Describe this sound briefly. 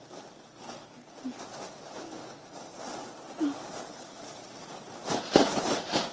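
Plastic shopping bags rustling and crinkling as they are handled and stuffed.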